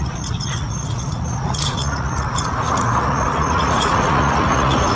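Dog's collar tags jingling in quick, irregular clinks as the dog pulls and shakes a tug toy.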